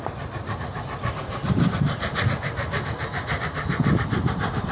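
NZR A class 4-6-2 Pacific steam locomotive working a train on the approach, its exhaust beating evenly at about six beats a second, clearer from about one and a half seconds in. Gusts of wind buffet the microphone underneath.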